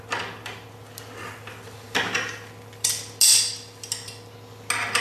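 Water-pump pliers clinking and scraping against the head of a steel screw as they are fitted on to turn the screw into a wooden chair leg: a string of short metallic clicks and clatters, the sharpest about three and a half seconds in.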